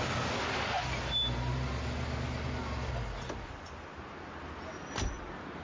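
A motor vehicle engine running with a low, steady hum that fades out over about three seconds, followed by a short sharp knock about five seconds in.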